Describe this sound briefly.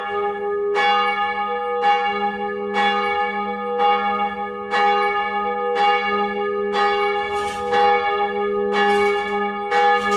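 A single 1948 Petit & Fritsen bronze church bell, hung on a straight headstock, swinging up and ringing on its own.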